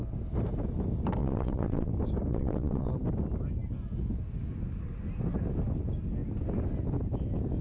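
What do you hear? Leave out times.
Wind buffeting the camera microphone.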